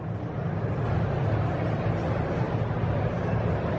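Steady background noise of a large, busy exhibit hall: a continuous low hum with a faint crowd murmur over it.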